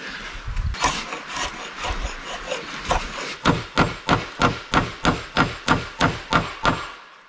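A hammer nailing a horizontal hazel pole to a wooden roof frame: a few light, uneven taps and scraping, then about eleven sharp, evenly spaced blows, roughly three a second, that stop about seven seconds in.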